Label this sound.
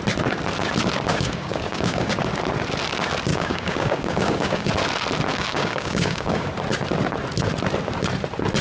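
fireworks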